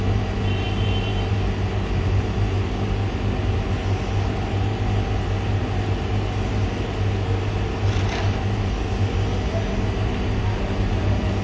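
Gelato batch freezer running with a steady mechanical hum while finished gelato is drawn out through its door.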